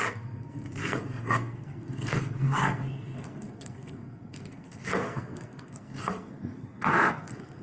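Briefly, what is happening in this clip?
Chef's knife chopping fresh spinach on a plastic cutting board.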